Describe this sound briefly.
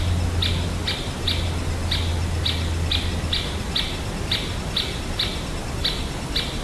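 Three-toed woodpecker calls.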